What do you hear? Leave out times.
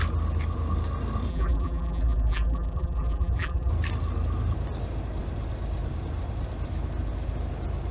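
Fishing boat's engine running with a steady low rumble.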